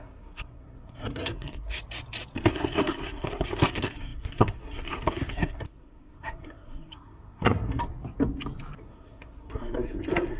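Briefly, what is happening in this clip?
Hand tools and metal parts handled during fuel-filter work on a Toyota 1KZ-TE diesel: repeated short clicks, clinks and scrapes.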